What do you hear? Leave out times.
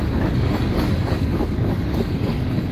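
Freight train of covered hoppers and tank cars rolling past: a steady rumble of steel wheels on rail, with a clickety-clack of wheels over the rail joints.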